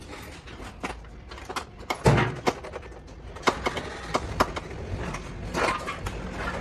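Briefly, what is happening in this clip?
Irregular clicks, knocks and scrapes of hand tools and plastic trim as a car's cabin is dismantled by hand.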